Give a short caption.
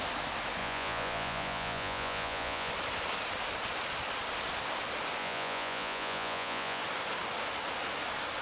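Floodwater in a creek swollen by heavy rain, rushing and churning in fast muddy rapids: a loud, steady, unbroken rush of turbulent water.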